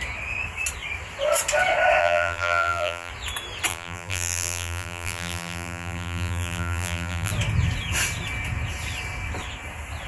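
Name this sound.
rooster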